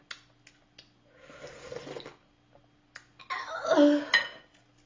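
A person slurping ramen broth and noodles: a softer slurp about one and a half seconds in, then a louder, longer one near the end, with a few small clicks of chopsticks and chewing before them.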